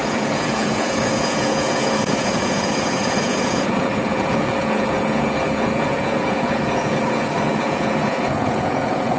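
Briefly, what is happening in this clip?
A few clicks.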